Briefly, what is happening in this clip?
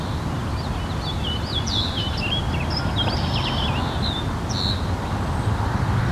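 Songbirds chirping and singing in short, scattered calls, over a steady low rumble.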